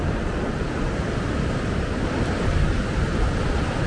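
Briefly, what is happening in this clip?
Flooded Schuylkill River water rushing and churning through a line of breaking standing waves, a steady, continuous noise of turbulent water.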